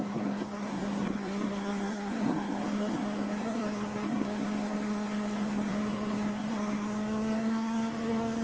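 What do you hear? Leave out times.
Drifter ultralight aircraft's engine running, with wind buffeting the microphone.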